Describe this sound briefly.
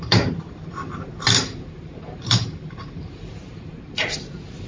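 Metal washers clinking as they are set down on the 3D-printed plastic pans of a balance scale.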